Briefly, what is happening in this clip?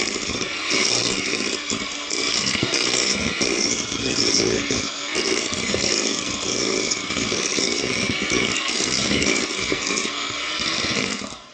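Electric hand mixer running, its beaters churning cookie dough in a stainless steel bowl.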